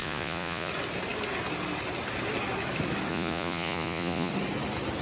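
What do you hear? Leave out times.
Three-rail O-gauge model trains running on tinplate track.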